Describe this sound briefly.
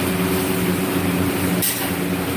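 Steady machine hum of kitchen equipment.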